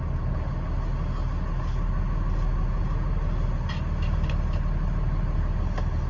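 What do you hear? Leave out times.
A 26-foot box truck's engine running, heard from inside the cab as a steady low rumble.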